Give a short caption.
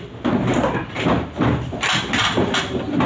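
Irregular plastic clicks and knocks as the front cover of a wall-mounted Carrier split-type air conditioner is handled and pressed back into place.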